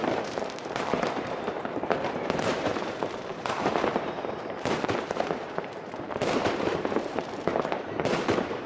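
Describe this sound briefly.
Fireworks and firecrackers going off without pause: many bangs and crackles overlapping in rapid succession.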